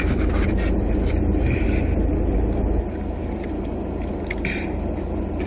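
Low steady rumble inside a car, easing slightly about three seconds in, with a few faint scrapes and taps of a plastic fork picking at takeout food.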